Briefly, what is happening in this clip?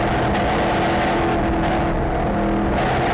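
Corvette Grand Sport race car's V8 engine at full throttle, heard very loud from the on-board camera.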